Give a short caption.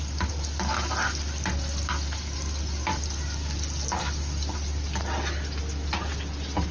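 Sliced ginger, dried red chillies and curry leaves sizzling in hot oil in an aluminium frying pan for a tadka, while a spoon stirs them and clicks against the pan again and again. A steady low hum runs underneath.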